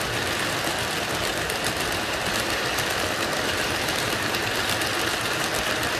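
H0-scale model ore hopper cars rolling past on the track: a steady whirring rattle of small wheels on the rails. The locomotive has no sound decoder, so this is mechanical running noise only.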